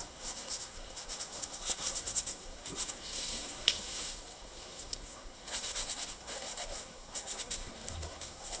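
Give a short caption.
Arrtx alcohol marker tip stroking and dabbing on paper in many short, irregular strokes as small flower petals are drawn. The scratching is faint.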